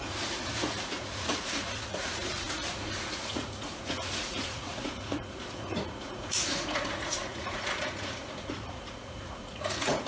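A man chewing a mouthful of burger: faint wet mouth sounds with small clicks. Near the end comes a sip through a drinking straw.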